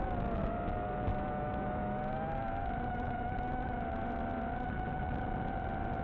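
Electric motor and propeller of an FPV aircraft whining in flight, the pitch rising slightly near the start and wavering with the throttle, over heavy rushing wind noise.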